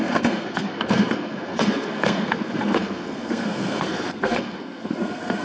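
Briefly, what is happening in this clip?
Distant fireworks display, sped up to double speed.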